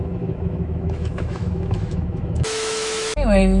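The car's idling drone: a steady low hum with a faint higher tone held above it, the really weird noise the owner hears from her car. About two and a half seconds in it gives way to a short burst of hiss with one steady tone, then cuts off.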